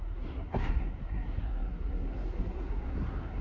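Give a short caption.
Railway passenger coaches rolling past close by. There is a steady low rumble of wheels on the track, with irregular sharp clicks and knocks as the wheels cross rail joints.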